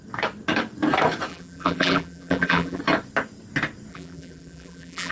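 A wooden spoon clacking and scraping against a glass mixing bowl while stirring thick kimchi pancake batter. It comes as a quick run of knocks, about three a second, with one more near the end.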